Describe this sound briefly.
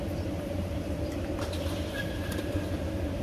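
Steady low rumble of a moving vehicle, with a few faint clicks and rattles.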